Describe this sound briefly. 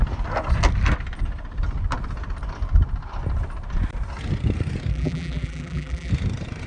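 ATV engine running as it tows a roping dummy, under a heavy low rumble of wind and motion on a camera worn by a rider at the lope, with a few sharp clicks.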